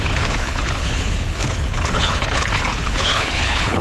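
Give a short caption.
Loud, steady wind rush over the microphone of a fast-moving camera, with a few faint whines that glide up and down now and then.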